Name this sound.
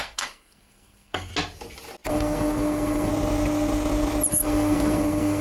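drill press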